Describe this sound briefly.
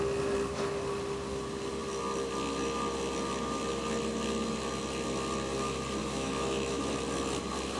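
Omag Blade5 CNC machine's spindle running steadily while a tapered carving tool mills a block of white stone.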